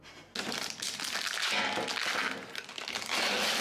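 Loud rustling and crackling handling noise close to the microphone, in two long stretches with a short dip between them.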